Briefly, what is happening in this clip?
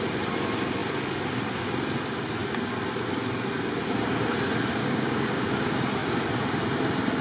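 Steady low outdoor background rumble with no distinct events, faint short high chirps or ticks over it.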